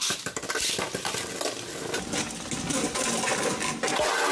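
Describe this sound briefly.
Beyblade Burst spinning tops launched into a plastic stadium and battling.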